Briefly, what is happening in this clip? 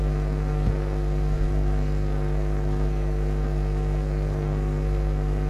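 Steady electrical mains hum, a low buzz with a ladder of evenly spaced overtones.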